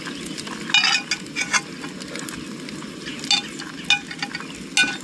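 Bacon frying in a pan with a steady sizzle, broken by about six sharp clicks and clinks, the loudest about half a second in.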